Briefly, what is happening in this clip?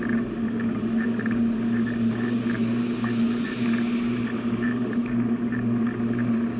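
Steady mechanical hum at an unchanging pitch over a rushing noise, with a few brief swells of higher hiss.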